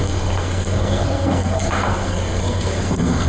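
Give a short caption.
Scattered sharp computer mouse clicks.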